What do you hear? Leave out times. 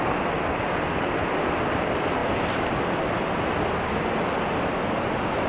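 Woodland trout stream rushing steadily over riffles, running high after rain.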